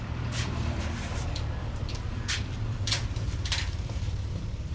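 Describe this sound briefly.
Bajaj RE three-wheeler's single-cylinder engine idling steadily, with scattered sharp metallic clicks and knocks over it.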